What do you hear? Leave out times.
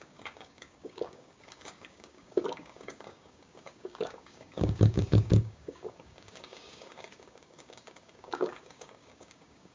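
A man chugging malt liquor from a 40-ounce glass bottle: soft repeated swallows and gulps.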